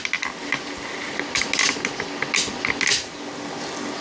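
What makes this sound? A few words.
bread crumbs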